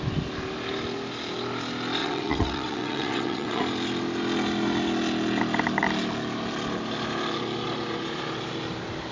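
Moki 150 cc five-cylinder radial engine of a large radio-controlled model airplane, running steadily in flight with a propeller drone. It grows louder toward the middle as the plane passes and fades near the end. A few sharp clicks come through, the loudest about a third of the way in and again around the middle.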